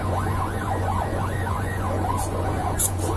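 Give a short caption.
The two NEMA 17 stepper motors of a belt-driven pen plotter whine as the pen traces curved letter outlines. Their pitch rises and falls quickly and irregularly.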